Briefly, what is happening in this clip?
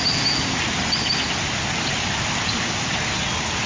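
Small birds chirping.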